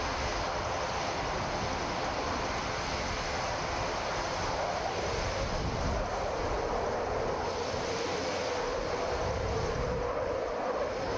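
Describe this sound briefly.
Dassault Rafale fighter jet in flight, its twin Snecma M88 turbofans giving a steady, loud jet roar.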